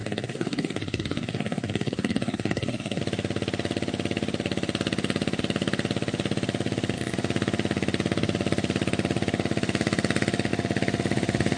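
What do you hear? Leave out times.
16-horsepower engine of a 1972 Sears Suburban SS15 garden tractor running steadily at a low speed of about 1000 rpm while it hauls a 920 lb water-filled steel lawn roller up a steep slope.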